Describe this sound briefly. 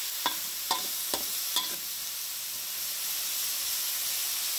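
Onion flower stalks and pork sizzling in a hot metal wok, a steady frying hiss.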